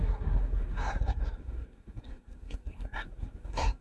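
Low rumble from wind and handling on a handheld camera's microphone as the camera is turned, with a few short scratchy noises.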